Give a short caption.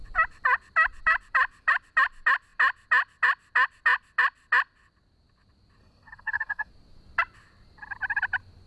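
Hen turkey yelps worked on a friction turkey call with a wooden striker.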